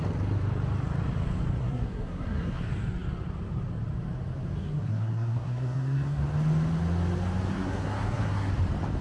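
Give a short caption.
Engine of the vehicle carrying the camera running as it drives along a narrow road, with wind noise.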